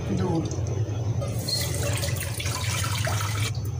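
Milk being poured into a metal cooking pot, a splashing pour that starts about one and a half seconds in and stops just before the end.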